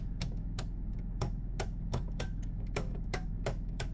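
A quick, uneven run of sharp clicks, several a second, as the toggles of the circuit breakers in an RV's 110-volt power distribution panel are pushed one after another to check that each is set.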